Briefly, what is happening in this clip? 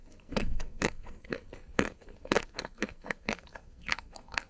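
Biting and chewing a pink chocolate-coated ice cream bar, close to the microphone: the hard chocolate shell cracks and crunches in many quick, sharp crackles.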